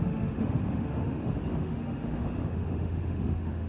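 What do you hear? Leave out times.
Triumph Tiger 900 GT Pro's three-cylinder engine running steadily at road cruising speed, heard under steady wind and road noise.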